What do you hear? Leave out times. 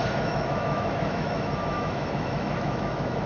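Norfolk Southern diesel-electric locomotives running on the line: a steady rumble with a high whine over it, slowly getting quieter.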